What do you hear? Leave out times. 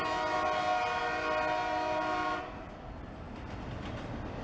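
CSX freight locomotive's air horn sounding a series of long and short blasts for a grade crossing.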